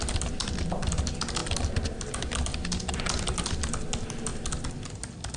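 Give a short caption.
Typing on a computer keyboard.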